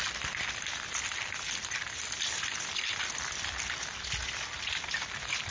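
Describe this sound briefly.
Light rain falling: a steady crackling hiss of many small drops pattering.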